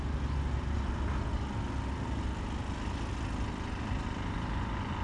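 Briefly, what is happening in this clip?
Street traffic.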